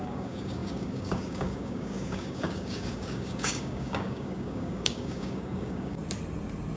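A knife scraping and cutting along a raw fish fillet on a cutting board while the skin is pulled away: a scattered series of short scrapes and clicks over a steady background hum.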